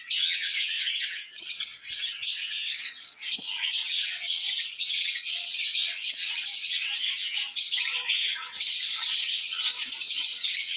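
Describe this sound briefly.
A dense chorus of many small birds chirping and twittering without a break, high-pitched.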